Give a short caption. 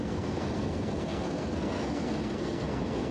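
Freight train flatcars loaded with wind turbine tower sections rolling past close by.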